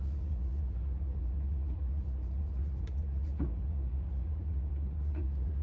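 Steady low machine hum, even and unchanging, with a faint tap about three and a half seconds in.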